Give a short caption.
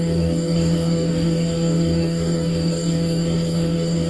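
HAAS Super Mini Mill 2 CNC spindle running at a constant speed while milling a spindle spanner: a steady hum with a thin high whine above it.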